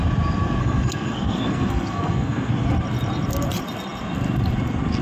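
Steady low rumble of outdoor background noise, with a few faint clicks from hands handling a large cardboard firework tube. No firework goes off.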